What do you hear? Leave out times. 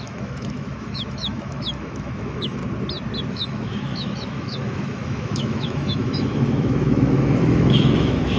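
Chickens feeding from a steel bowl of rice, with many short high chirps scattered throughout and a few sharp pecking clicks.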